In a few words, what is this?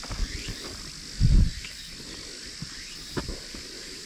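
insects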